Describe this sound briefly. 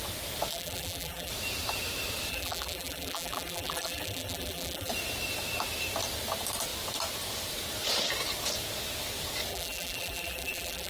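Small hand tools, a wrench and a screwdriver, clicking and tapping against the metal ignition-timing linkage and its adjusting screw on a Yamaha 40 hp two-stroke outboard. The clicks are scattered and light.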